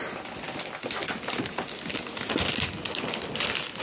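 Clear cellophane gift-basket wrap crinkling and crackling irregularly as hands grip and pull at it.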